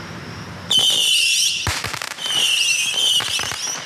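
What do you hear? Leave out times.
Black Cat Missile Base firework cake firing volleys of small whistling missiles.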